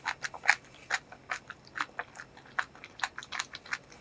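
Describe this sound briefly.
Close-miked chewing of food with the mouth closed.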